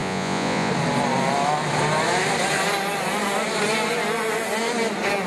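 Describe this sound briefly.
KZ2 shifter kart's 125 cc two-stroke engine running hard at high revs, its pitch climbing and dropping several times as the kart accelerates.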